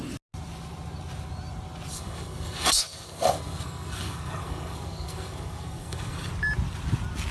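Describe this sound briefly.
Two golf driver strikes, the clubhead cracking into the ball on full-speed long-drive swings.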